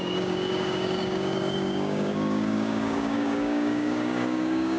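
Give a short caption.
Alfa Romeo race car engine under hard acceleration on track.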